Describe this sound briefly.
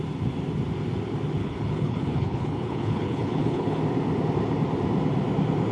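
Diesel locomotive engine running under load as it hauls a passenger train closer, a steady low drone that grows gradually louder.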